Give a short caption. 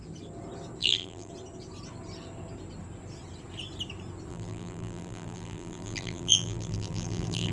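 Yellow lovebirds chirping.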